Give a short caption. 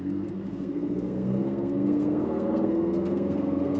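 Freshly rebuilt Subaru STI turbocharged flat-four heard from inside the cabin, accelerating through the gears. Its pitch climbs and falls back at each shift, several times over.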